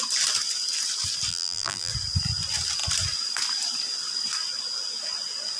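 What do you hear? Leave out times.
Dry leaves and twigs crackling underfoot as someone walks through forest leaf litter.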